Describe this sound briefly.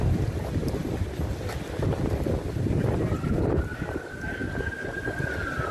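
An emergency vehicle siren wails, rising and falling slowly.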